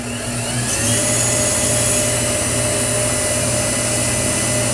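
Wood lathe motor switched on, its whine rising over about a second and a half as it spins up, then running steadily. It is turning a pen blank on its mandrel while polish is applied.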